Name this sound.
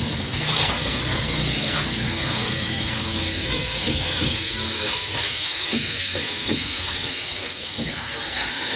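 shovel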